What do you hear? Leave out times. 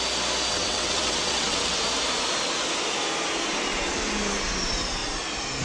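Table saw running steadily with a high whine while its blade cuts through a large-diameter PVC pipe held in a sled.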